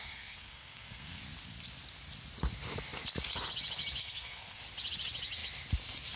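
A small songbird singing two rapid high trills, each about a second long, one starting with a sharp single note. Two low thumps are heard, one before the first trill and one after the second.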